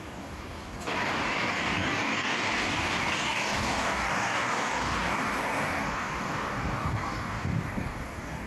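A vehicle passing in street traffic: a broad rushing noise that starts suddenly about a second in, swells and then fades away over several seconds, with a couple of low thumps near the end.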